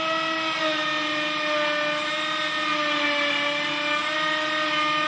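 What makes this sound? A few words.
router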